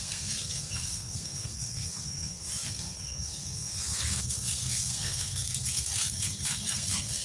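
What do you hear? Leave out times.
Nylon dome tent fabric and poles rustling and rattling in swells as the tent is handled.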